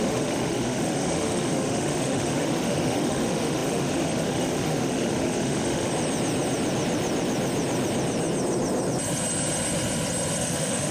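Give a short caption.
Helicopter engine and rotor running, a loud steady din.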